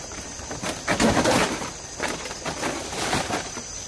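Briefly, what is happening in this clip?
Scattered, irregular knocks and rustles of hand work as a door is fitted to a forest shelter, under a thin steady high hum of insects.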